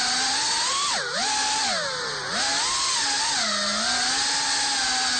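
GEPRC freestyle FPV quadcopter's brushless motors and props whining loudly, heard from the onboard camera. The pitch dips sharply and climbs back about three times as the throttle is chopped and punched.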